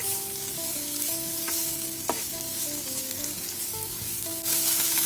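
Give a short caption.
Diced ham sizzling in a hot nonstick frying pan as a wooden spatula stirs it, with scattered taps of the spatula against the pan.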